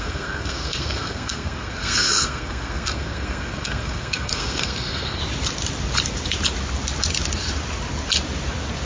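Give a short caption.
Close-up crunchy chewing of fried fish: many small, sharp crackles at an irregular pace over a quiet background.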